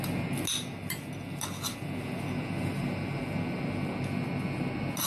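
A metal spoon clinking against ceramic dishes while spooning mixed vegetables: a sharp clink about half a second in, a few lighter ones just after, and another near the end, over a steady low hum.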